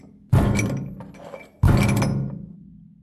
For the 2021 production of Christmas Carol I created an enhance version of Marley knocking. The knock is enhanced with a piano note and a chain.